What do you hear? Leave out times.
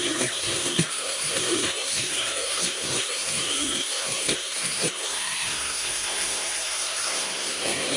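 DeWalt angle grinder with a carving disc power-carving into a softwood board, its whine dipping over and over as the disc bites into the wood under load and recovering as it lifts.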